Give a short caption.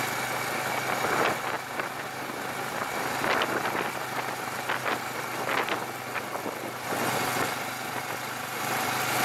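Motorcycle engine running while the bike is ridden, heard from a camera mounted on the bike, with wind noise over the microphone.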